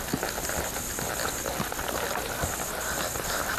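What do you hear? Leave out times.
Barefoot horse walking on a dirt and grass trail, its hooves giving soft, irregular hoofbeats.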